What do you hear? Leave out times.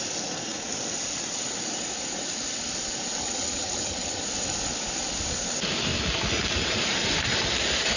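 River crabs and vegetable pieces sizzling in a frying pan on a portable butane gas stove, a steady hiss of frying and the burner, with a few light clicks of the utensil against the pan.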